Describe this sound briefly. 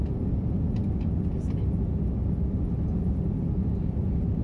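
Steady low rumble inside an airliner's cabin during the climb: jet engines and rushing airflow heard through the fuselage, even and unbroken throughout.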